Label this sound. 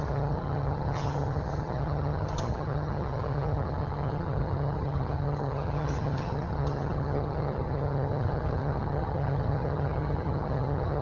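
bird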